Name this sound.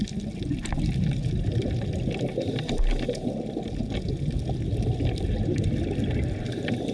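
scuba bubbles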